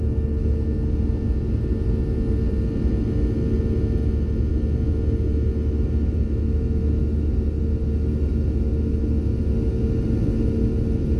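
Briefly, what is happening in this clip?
Cabin noise of a Boeing 737-800 in flight: the CFM56-7B jet engines and the airflow make a steady, loud drone with a deep low rumble and a few constant humming tones.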